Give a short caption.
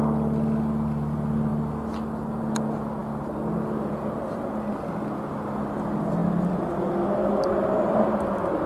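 Van's RV-7A light aircraft's single piston engine and propeller droning as it flies overhead.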